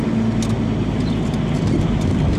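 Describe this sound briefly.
Steady engine and road noise of a car driving slowly, heard from inside the car.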